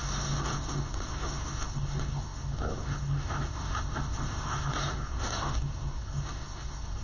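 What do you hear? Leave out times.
Steady low electrical hum with a high hiss, over faint rustling and light clicks of artificial greenery and berry picks being handled.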